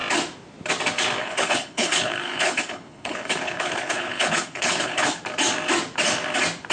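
Servos of a Skua FPV model plane buzzing in many short bursts, a few a second, as the control surfaces are driven back and forth from a gamepad's stick.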